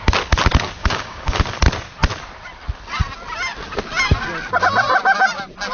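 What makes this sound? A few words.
shotgun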